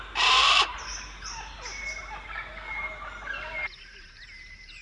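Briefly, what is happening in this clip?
Birds calling.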